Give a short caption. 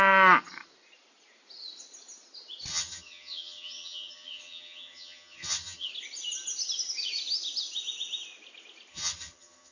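A cow mooing.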